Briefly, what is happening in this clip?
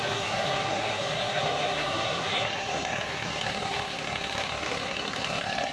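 Tractor diesel engine running steadily at working speed, belt-driving a wheat thresher, with a steady whine from the threshing machinery over the engine's rumble.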